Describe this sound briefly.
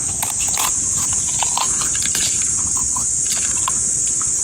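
Knife cutting and hollowing out fresh vegetables: scattered small crisp clicks and crunches, over a steady high insect drone.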